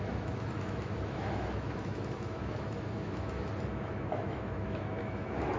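Small clip-on desk fan running with an airy whir and a faint steady whine. Light, irregular clicks sound over it, with one sharper tick about four and a half seconds in.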